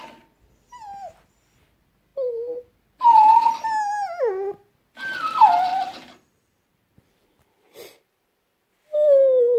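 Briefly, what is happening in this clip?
French bulldog 'talking back': a series of about ten short whining, yowling calls with short pauses between.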